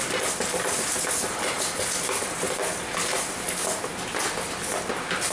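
Folded paper slips tumbling and rustling inside a bowl as it is shaken and swirled, a run of many small, irregular ticks and scratches.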